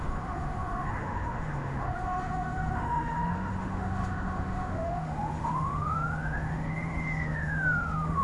Ambient (sirens)
Sirens far away